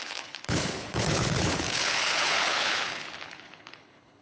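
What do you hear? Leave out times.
Fireworks bursting.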